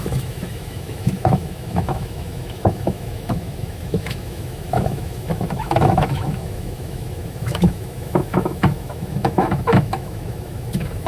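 Irregular light clicks and knocks of hands working with food and kitchenware, a dozen or so scattered at uneven intervals, with a brief denser cluster in the middle.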